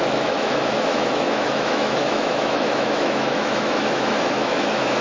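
Boat engine running steadily under way, loud and continuous, with a low hum that pulses about three times a second under a steady rushing noise.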